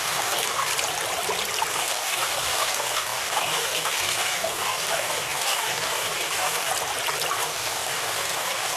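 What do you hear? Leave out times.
Steady sound of running water, like a babbling stream, with constant small trickles and splashes. It is the background track of a subliminal audio program.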